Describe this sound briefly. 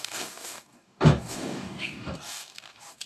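Hand rubbing and crushing kerosene-soaked naphthalene powder in a plastic bowl: irregular gritty crunching and scraping.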